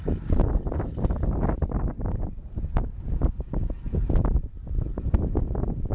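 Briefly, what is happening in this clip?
Wind buffeting the microphone: a loud, uneven low rumble that swells and drops, broken by many short irregular knocks.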